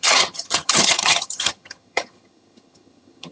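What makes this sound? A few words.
foil wrapper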